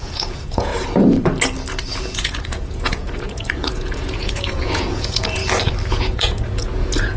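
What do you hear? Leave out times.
Close-miked eating sounds: wet squelching as rice and oily chicken curry are mixed by hand on a steel plate, with chewing and lip smacks in many short, irregular clicks.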